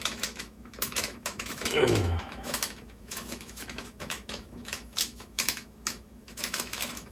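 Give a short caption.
Irregular small clicks and rustles of hands handling small plastic parts and packaging.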